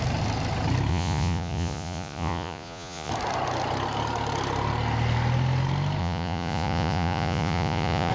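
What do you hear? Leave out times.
Small battery-powered DC motors of a homemade model tractor running, a steady buzzing whine with gear and wheel rattle.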